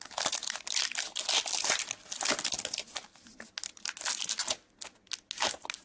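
The wrapper of a hockey card pack (Upper Deck SP Authentic) being torn open and crinkled by hand, with dense crackling for the first five seconds or so. After that come a few scattered, lighter crackles and ticks as the cards come out.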